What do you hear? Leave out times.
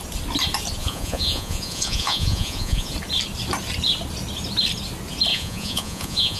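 Small birds chirping over and over in short high calls, with faint clicks from a spoon in a bowl and the sounds of someone eating.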